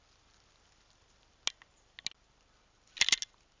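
Dry leaf litter crackling as a hand reaches into it. A faint steady hiss is broken by a few sharp clicks around the middle, then a short, louder burst of crackling near the end.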